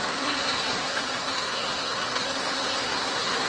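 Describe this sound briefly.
Water-well drilling rig running steadily under load, its engine driving the rotating drill string into the borehole.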